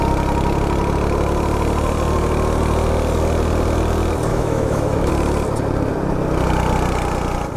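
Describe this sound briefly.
Go-kart engine running under throttle while the kart is driven round the track, its note dropping and picking up again a couple of times as the driver eases off and accelerates through the bends.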